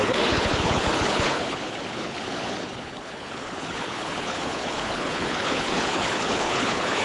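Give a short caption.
Fast river rapids rushing over rocks: a steady wash of white water.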